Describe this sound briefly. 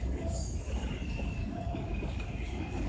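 Loaded coal hopper cars of a slow-moving freight train rolling past close by: a steady heavy rumble of wheels on rail.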